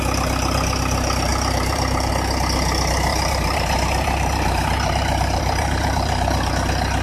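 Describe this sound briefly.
Mahindra 475 DI tractor's diesel engine running steadily, driving the hydraulic lift that tips a trailer loaded with broken bricks.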